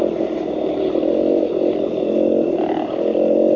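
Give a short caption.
150cc dirt bike engine running steadily under throttle on a trail ride. It is heard from a helmet-mounted camera as a muffled drone that rises and falls a little with the throttle.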